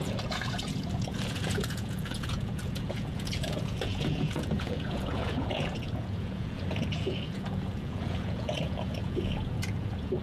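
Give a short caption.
Water sloshing and lapping against a boat's hull over a steady low rumble, with scattered small knocks and splashes.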